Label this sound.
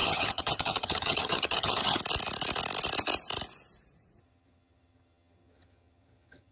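firework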